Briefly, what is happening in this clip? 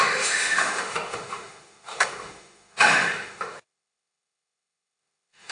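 Hand tools working on a fan heater's sheet-metal parts: a screwdriver turning screws, with small metal pieces clinking and scraping against the housing. The sound comes in a series of short clips that start and stop abruptly, with silent gaps between them.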